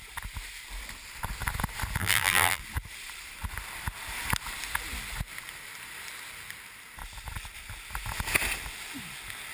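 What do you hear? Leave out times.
Wind buffeting an action camera's microphone over water rushing and splashing against a windsurf board sailing at speed, rising and falling in rough surges.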